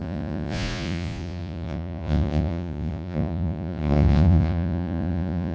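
Garbage truck with an automated side arm working down the street: its engine runs steadily, a sharp hiss of air comes about half a second in, then a loud cluster of clanks about three and a half seconds in as the arm shakes a raised wheelie bin empty over the hopper.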